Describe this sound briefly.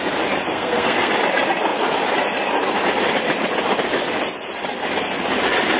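Freight cars rolling past close by: the steady noise of steel wheels running on rail.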